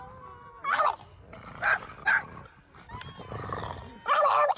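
French bulldog barking: four short barks, the last and loudest near the end.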